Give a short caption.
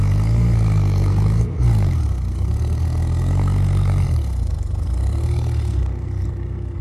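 Tractor diesel engine revving hard and unevenly while the tractor is stuck in deep mud, pitch rising and falling.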